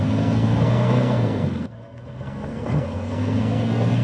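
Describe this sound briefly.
Land Rover Discovery's diesel engine working hard under load, revving up and down as it climbs a muddy slope.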